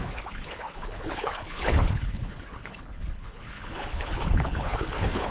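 Shallow seawater lapping at the shoreline, with wind buffeting the microphone, and a louder splash near the end as sharks thrash in the shallows.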